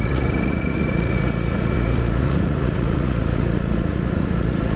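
Small gasoline engine of a hydraulic rescue-tool power unit running steadily while hydraulic cutters close on a car door's keeper strap and wiring harness. A thin high whine lasts about two seconds near the start.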